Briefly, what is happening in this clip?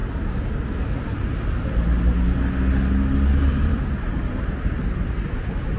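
City street ambience: a steady low rumble of road traffic.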